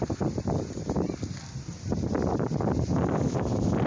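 Wind buffeting the microphone, with clear plastic bags crinkling and rustling in short bursts as roti maryam is wrapped.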